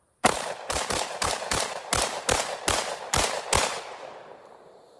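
An AR-style semi-automatic rifle firing about ten shots in quick succession, roughly three a second, at a steel plate target. A fading echo trails off for about a second and a half after the last shot.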